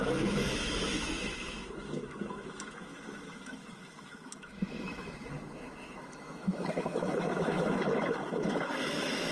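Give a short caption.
A scuba diver breathing through a regulator, heard underwater.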